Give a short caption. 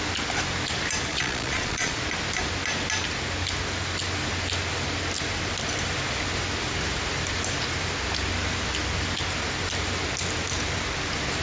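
Stainless steel spoon clinking and scraping against a stone-coated nonstick frying pan while scooping fried rice.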